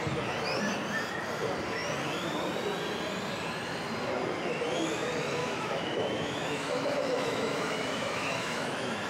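Several modified-class electric RC off-road buggies racing, their motors whining high and overlapping, each rising and falling in pitch as the cars accelerate and brake around the track.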